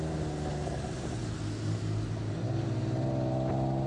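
Tuk-tuk engine running under way, its note rising and getting louder as it accelerates about two-thirds of the way in, then dropping off abruptly near the end.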